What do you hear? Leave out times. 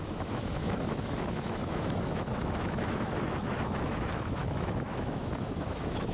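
Racing go-kart engine running hard, heard from the driver's seat, with other karts' engines close around it.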